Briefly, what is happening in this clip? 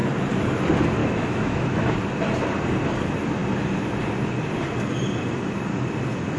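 An R142 New York City subway car running along the track, heard from inside the car: a steady rumble of wheels on rail, with a few sharp clicks over the joints and a faint high steady whine.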